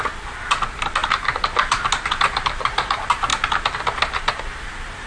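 Typing on a computer keyboard: a quick, irregular run of key clicks that stops about four and a half seconds in.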